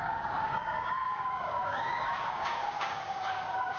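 Big Thunder Mountain Railroad mine-train coaster's steel wheels squealing on the track in a long, steady high screech, with a few sharp clanks in the second half.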